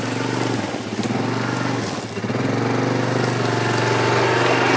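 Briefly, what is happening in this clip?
A 2014 Polaris ACE's single-cylinder 327cc engine running as the machine drives through tall grass.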